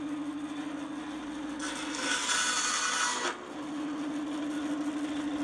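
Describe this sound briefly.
Bandsaw running with a steady hum.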